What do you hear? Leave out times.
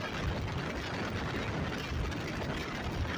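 Alsthom diesel-electric locomotive 4135 running steadily, its engine heard from the carriage coupled right behind it under a dense, even rushing noise.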